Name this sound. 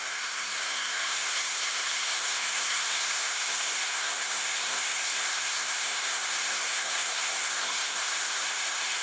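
pressure washer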